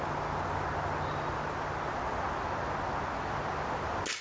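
A Gamo break-barrel pellet rifle fires once, a single sharp crack near the end, over a steady background hum and hiss.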